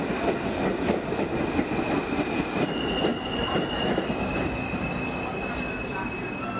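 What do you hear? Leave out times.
New York City Subway R160 train with Alstom AC propulsion pulling into a station and braking: a loud rumble of wheels on rail as the cars pass.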